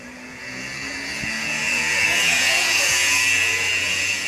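A motor vehicle driving past close by, its engine and tyre noise growing louder from about a second in and easing off near the end.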